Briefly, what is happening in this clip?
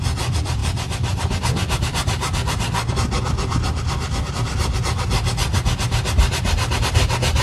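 A wooden-handled bristle brush scrubbing the lathered white leather of an Adidas Superstar sneaker in quick back-and-forth strokes.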